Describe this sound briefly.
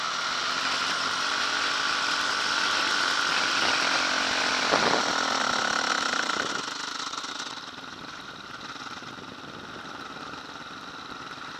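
Off-road motorcycle engine running as the bike is ridden along a dirt track, its pitch rising and falling with the throttle.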